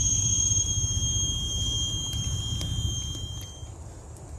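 A steady high-pitched insect whine, one unwavering tone with higher overtones, over a low rumble; both stop about four seconds in.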